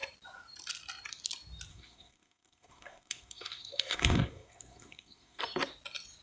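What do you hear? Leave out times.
European greenfinch cracking and husking black sunflower seeds on a wooden feeder tray: irregular small crunches and clicks.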